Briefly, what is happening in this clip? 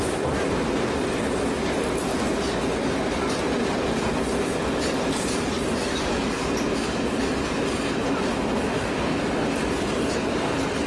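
Freight train of container wagons hauled by a diesel locomotive rolling past close by: a steady rumble of wheels on the rails with repeated clicks as the wheels cross rail joints.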